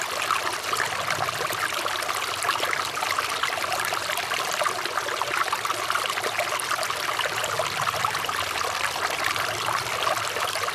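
Water in a shallow stream flowing and babbling steadily, with a fine crackle of small splashes.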